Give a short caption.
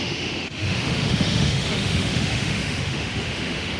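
Storm wind buffeting the microphone as a low rumble, over a steady hiss of heavy rain.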